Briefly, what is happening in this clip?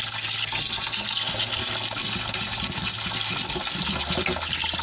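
Water poured from a plastic bottle into a glass tank, running and splashing onto rock and gravel substrate as the tank is filled.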